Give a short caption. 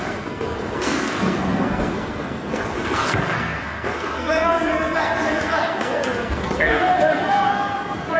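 Hockey game sounds in a large hall: sticks and puck knocking and thudding against the floor and boards at irregular moments, mixed with players' shouts and calls.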